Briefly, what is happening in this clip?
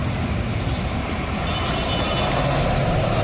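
Boeing 737 airliner's twin jet engines on low final approach, with gear down.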